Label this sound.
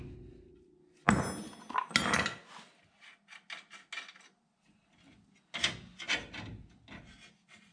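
sledgehammer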